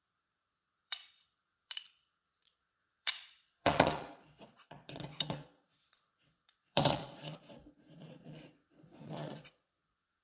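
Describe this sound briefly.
Precision screwdriver clicking and scraping against the black plastic housing of a small spirit level as a screw is worked on, with the housing knocked while it is handled.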